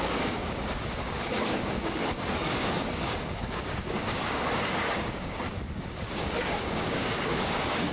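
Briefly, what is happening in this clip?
Freight train of tank wagons hauled by Korail electric locomotive 8580 passing close by, its wheels clattering over the rail joints.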